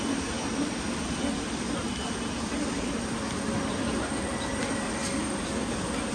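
Busy railway platform ambience: a steady low rumble and hum from trains standing at the platforms, with a murmur of passengers.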